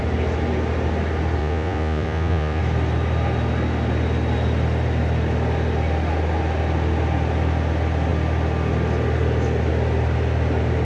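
A vehicle's engine idling nearby: a steady, unchanging low hum.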